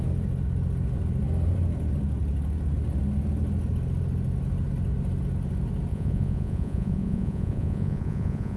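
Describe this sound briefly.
Jeep Cherokee XJ's engine running at low revs under load as it crawls over a log and rocks, the revs rising and falling as the driver works the throttle.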